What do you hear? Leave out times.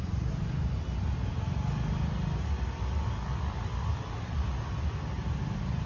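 Steady low rumble of busy city road traffic.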